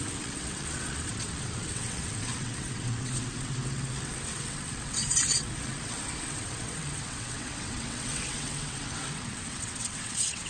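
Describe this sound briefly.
Steady low rumble of passing road traffic.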